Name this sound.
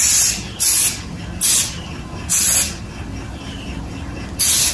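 spray paint can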